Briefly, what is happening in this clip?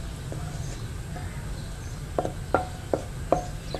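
Wooden spatula tapping and scraping against a metal karahi while stirring melting ghee.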